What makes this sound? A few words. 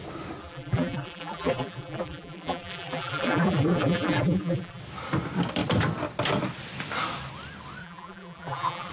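handling noise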